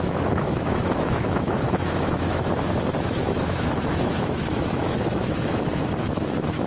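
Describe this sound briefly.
Wind noise on the microphone of a motorcycle travelling at road speed, with the motorcycle's engine running steadily underneath.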